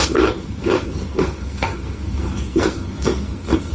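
Close-miked chewing of a mouthful of rice eaten by hand: faint, wet mouth clicks and squelches, about two a second, with a short pause midway.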